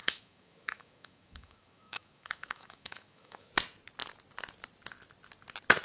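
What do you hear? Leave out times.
Clear plastic wrapping crinkling and crackling in the hands as a coiled USB cable is unwrapped from it.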